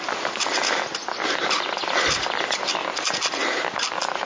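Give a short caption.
Footsteps scuffing on a sandy dirt track at a steady walking pace, with light rustle from clothing and the handheld camera.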